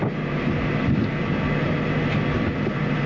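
Lorry's diesel engine running steadily as the truck moves slowly, a constant low hum with noise from the moving vehicle.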